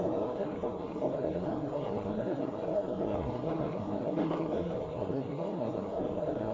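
Busan Metro Line 1 subway train running between stations: a steady rumble of wheels on rail with a steady humming tone over it, and a brief louder rattle about four seconds in.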